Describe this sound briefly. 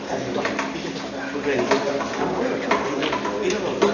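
Indistinct voices talking in a hall, with a few short sharp clicks scattered through.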